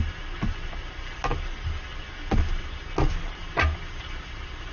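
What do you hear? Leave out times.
Tarot cards being shuffled and handled by hand, with irregular sharp clicks and taps of the cards against each other and the table.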